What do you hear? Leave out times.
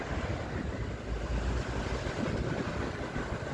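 Steady low rumble of a car's engine and tyres heard from inside the car as it creeps through slow city traffic.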